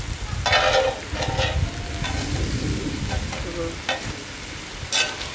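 Chicken and vegetables sizzling in a large hot pan while metal tongs stir and scrape through them. There are several short clattering scrapes, the loudest about four and a half seconds in.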